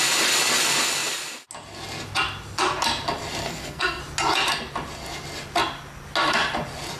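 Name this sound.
drill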